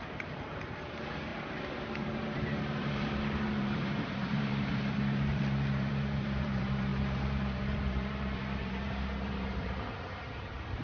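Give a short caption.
Light single-engine propeller plane droning as it flies past overhead.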